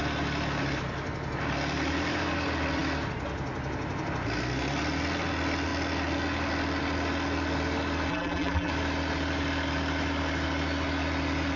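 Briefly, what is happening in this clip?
Heavy diesel truck engine running at a steady speed.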